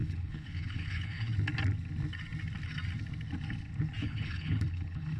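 Fat-tyred bike rolling over dry leaves and twigs, the tyre crackling through the litter, under a steady rumble of wind on the microphone. A few sharp knocks come as it hits bumps, one about one and a half seconds in and another near the end.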